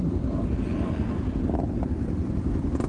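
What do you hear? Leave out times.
Many motorcycle engines idling together in a steady low rumble.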